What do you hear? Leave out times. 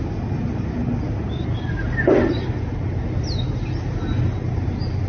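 Birds chirping over a steady low hum.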